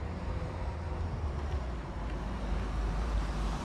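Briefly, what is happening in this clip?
Road traffic: a car going by, its engine and tyre noise swelling gradually louder.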